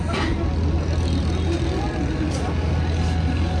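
A steady low hum with faint voices in the background, and a short click about half a second in.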